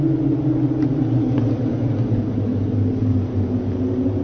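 A low, sustained rumbling drone from a dark Halloween ambient soundscape, its deep tones slowly shifting in pitch, with a couple of faint clicks about a second in.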